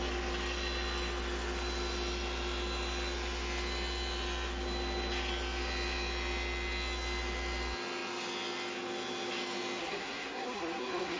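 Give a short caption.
Delta jointer running steadily, its motor and cutterhead humming as the edges of glued-up bent-lamination strips are fed over it.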